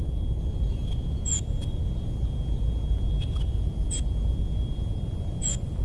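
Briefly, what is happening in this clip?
Wind buffeting an outdoor microphone, heard as a steady low rumble.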